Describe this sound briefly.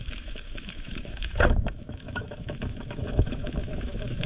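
Underwater sound heard through a camera housing.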